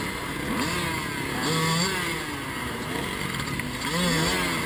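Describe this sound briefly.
Several dirt bike engines revving at once, their pitches rising and falling over one another as riders try to climb a steep rocky hill.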